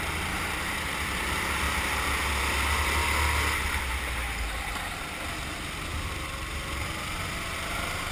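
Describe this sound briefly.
Go-kart engine running under throttle as the kart laps, its pitch rising and falling with speed, with other karts' engines around it. A few sharp knocks cut through.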